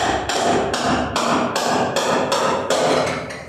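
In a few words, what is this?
hammer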